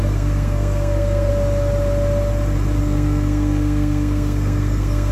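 A heavy engine running steadily at a constant speed with a low rumble. A whine rides over it and drops to about half its pitch a little under three seconds in.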